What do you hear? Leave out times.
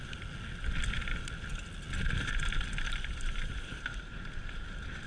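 Mountain bike riding fast down a dirt trail: continuous wind noise on the microphone with tyre rumble and rattling from the bike, and sharp knocks as it hits bumps.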